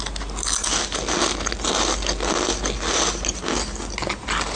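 A biscuit stick with chocolate cream being bitten and chewed close to the microphone: repeated crisp crunches with wet mouth sounds.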